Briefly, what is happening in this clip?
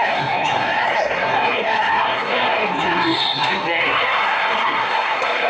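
Basketball game in play in a gym: a ball dribbling on the hardwood court, with indistinct voices in the hall.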